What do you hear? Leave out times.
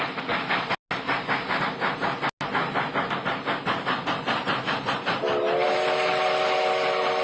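Steam locomotive working hard, its exhaust chuffing in fast, even beats.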